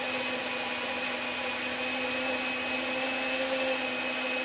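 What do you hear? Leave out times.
Countertop blender running on its puree setting, chopping a watery mix of onion, garlic and hot pepper.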